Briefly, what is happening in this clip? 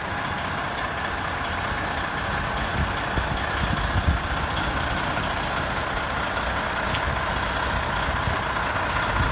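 Fire engine's engine running with a steady rumble and faint hum as the truck idles and moves slowly, with a few louder low bumps.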